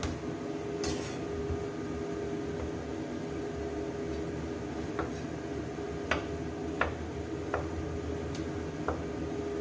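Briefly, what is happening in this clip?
Kitchen knife chopping gourd on a wooden cutting board.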